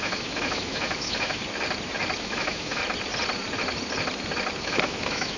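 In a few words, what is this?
horse hooves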